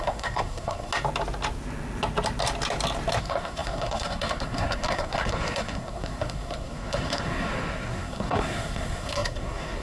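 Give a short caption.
Irregular clicks, taps and knocks of hands and a screwdriver on the hard plastic of a toy's battery compartment, as a screw is driven in and the plastic battery cover is pressed into place.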